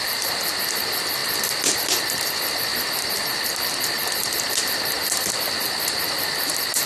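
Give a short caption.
Wood fire of logs and broken pallet planks crackling in a glass-fronted fireplace, with irregular sharp pops over a steady hiss.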